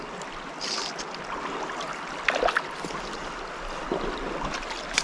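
Steady rush of a shallow river's current flowing past, with a few brief faint ticks.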